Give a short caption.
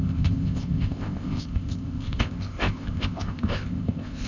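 Takeout food being handled and eaten: a plastic fork clicking and scraping in a plastic bowl.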